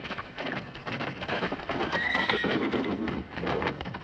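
Horses galloping in a dense clatter of hooves, with one horse whinnying about two seconds in.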